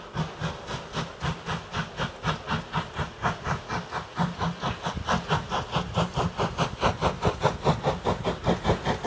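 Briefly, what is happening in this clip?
Steam locomotive No. 24 Calbourne, an LSWR O2 class tank engine, working a train with a steady, rapid exhaust beat that grows louder as it approaches.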